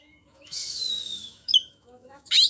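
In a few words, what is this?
magpie-robin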